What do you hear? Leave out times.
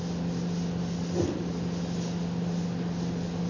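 A whiteboard eraser rubbing back and forth across a whiteboard, wiping off marker writing.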